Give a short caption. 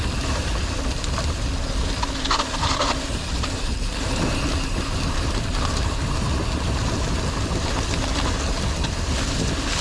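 Mountain bike ridden along a trail, heard from a camera on the bike or rider: a steady low rumble of wind and tyre noise on the microphone, with rattles and a few brief higher scrapes.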